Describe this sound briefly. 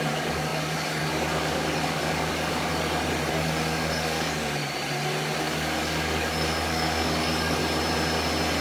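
Countertop blender switching on and running steadily with a high whine, grinding garlic, habanero and liquid ingredients into a smooth jerk sauce.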